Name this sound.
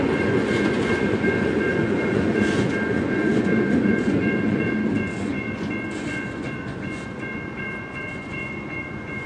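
freight train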